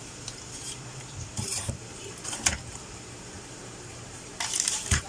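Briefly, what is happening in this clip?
Handling noise from a TV chassis circuit board being turned over and moved on a workbench: scattered small clicks, knocks and rustles.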